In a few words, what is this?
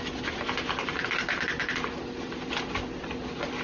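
measuring spoons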